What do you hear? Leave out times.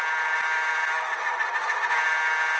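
Alco S1 diesel switcher sound from an ESU LokSound Select Micro decoder, the engine idling steadily through the model's small speaker, thin with no deep bass.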